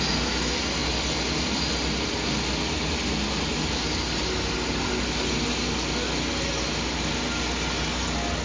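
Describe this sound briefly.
Freshly rebuilt Suzuki K6A 660 cc three-cylinder engine idling steadily, its RPM holding even.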